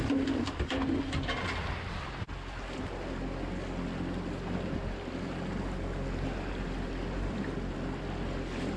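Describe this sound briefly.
Outboard motor running with the boat under way, under heavy wind noise on the microphone and water rushing past the hull.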